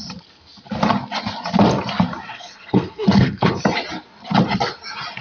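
Wooden stick stirring a lumpy mix of caustic soda, salt and bleach in a plastic bucket: irregular knocks and scrapes against the bucket wall as it swirls the liquid, about two strokes a second. The lumps are not yet dissolved.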